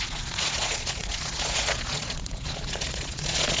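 Plastic packaging crinkling irregularly as a pacifier is worked out of it by hand.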